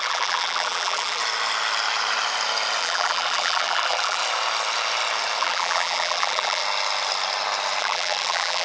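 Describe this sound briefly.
Farmall 460 tractor in a pulling run, its engine working under load with a steady mechanical gear clatter.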